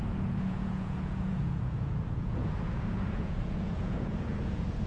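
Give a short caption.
Motor scooter riding on a wet road: wind buffeting the microphone over the engine's steady hum, whose note drifts up and down a little with speed, along with tyre noise on the wet surface.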